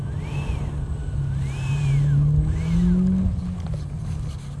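Electric ducted fan of an 80mm RC jet whining at taxi power on the ground, its pitch swelling up and back down three times with short throttle blips.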